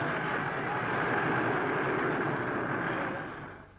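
A large crowd of Zulu warriors chanting and shouting together: a steady, loud roar of many voices that fades out near the end. In the scene the chant is taken to be a cry of 'death'.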